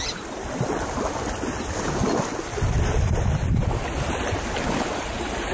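Wind buffeting the microphone: a steady rush with uneven low gusts.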